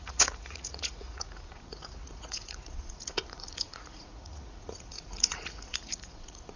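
Close-miked chewing: wet mouth clicks and a few crunches, scattered unevenly over a steady low hum.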